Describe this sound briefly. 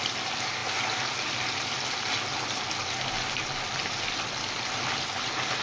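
Small whole fish frying in hot oil in a wok: a steady sizzle.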